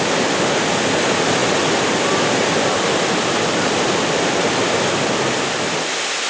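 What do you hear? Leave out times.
Waterfall pouring over rocks: a steady, even rush of falling water.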